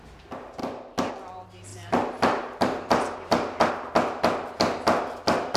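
A quick run of sharp strikes as canvas is fastened onto a large wooden stretcher frame. A few spaced strikes come first, then a steady run of about three a second starts about one and a half seconds in.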